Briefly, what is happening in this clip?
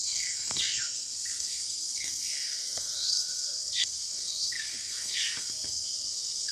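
Outdoor ambience of scrub forest: a steady high insect drone.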